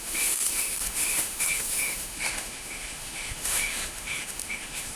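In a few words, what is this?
bird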